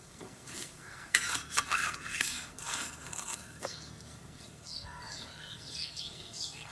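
Steel serving spoons scraping and clinking against stainless steel plates and a steel pot as food is served, with the loudest clatter about one to two and a half seconds in and lighter clinks after.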